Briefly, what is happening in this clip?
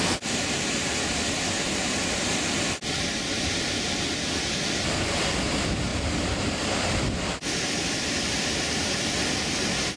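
Nugget Falls, a large waterfall, crashing down onto rock and a sandbar: a loud, steady rush of falling water, with several brief dips in the sound.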